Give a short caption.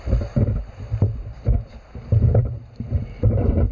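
Wind buffeting the microphone.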